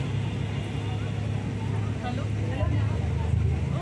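Steady low machine hum, with faint voices talking in the background.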